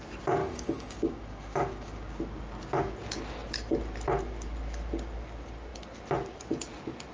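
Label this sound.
knitting needles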